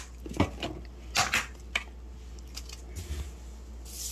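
A few sharp clicks and knocks as seasoning containers are handled over a stainless steel mixing bowl, then near the end a soft hiss of granulated sugar pouring from a metal cup onto chopped chives and gochujang.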